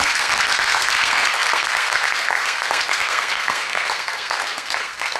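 A congregation applauding: dense, steady clapping that slowly fades and thins into scattered claps near the end.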